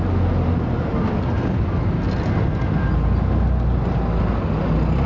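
Diesel engine of a single-decker city bus pulling away and driving past: a steady low drone whose pitch drops about a second in and rises again near the end.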